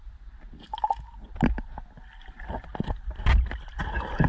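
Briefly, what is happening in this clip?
Underwater sound picked up by a submerged camera: scattered sharp clicks and knocks.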